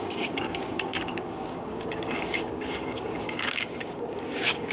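Screw cap being worked on a stainless steel bottle: a run of small clicks and scrapes from the cap and metal, with a louder clatter a little before four seconds in.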